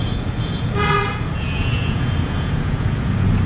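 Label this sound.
traffic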